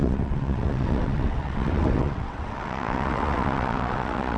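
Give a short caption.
Wind gusting on the microphone.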